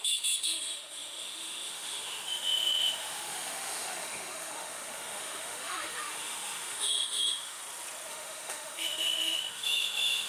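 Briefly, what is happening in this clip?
Vehicle horns on a busy street beep in short blasts several times.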